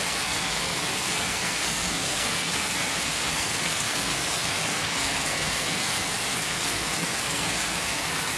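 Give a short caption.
Heavy rain pouring onto an asphalt car park and parked cars, a dense, steady hiss with no let-up.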